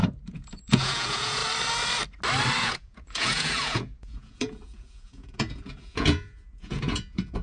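Cordless driver with a T30 Torx bit running in three bursts of about a second each, backing out the bolts of the van's battery cover plate. It is followed by scattered clunks and knocks as the plate is worked loose and lifted, the loudest near the end.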